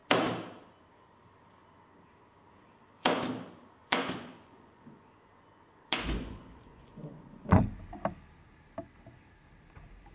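Pneumatic fastener gun on an air hose firing fasteners into a wooden casket: five sharp shots at irregular intervals of a second or more, the loudest about seven and a half seconds in, followed by a few lighter clicks and knocks.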